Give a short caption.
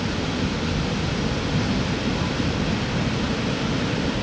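Sea surf: small waves breaking and washing up a sandy beach, a steady rushing noise with no separate crashes.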